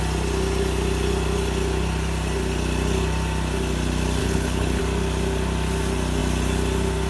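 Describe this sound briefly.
Big Red XP bandsaw sawmill running steadily under load, its engine holding an even note while the band blade cuts lengthwise through an oak log.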